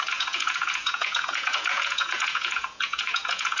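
Typing on a computer keyboard: rapid runs of keystrokes with a brief pause about three seconds in.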